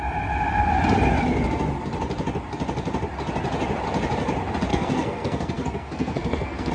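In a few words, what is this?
train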